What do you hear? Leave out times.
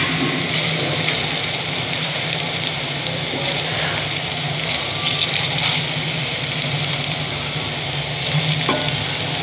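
Coriander-leaf fritters deep-frying in oil in a steel wok: a steady sizzle with crackling. A metal spoon scrapes and clinks against the wok as the fritters are turned.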